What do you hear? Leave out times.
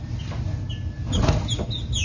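Female green-winged saltator (trinca-ferro) calling in short repeated bursts of quick downward-slurred whistles. Between them come sharp clicks and knocks as the bird hops about the perches and cage, over a steady low hum.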